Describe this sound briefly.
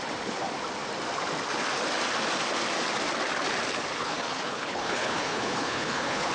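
Sea waves washing over a rocky shore.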